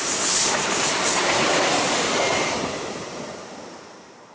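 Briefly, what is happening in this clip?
Mermec TIPO4 diesel-electric track-measuring vehicle passing on a curve.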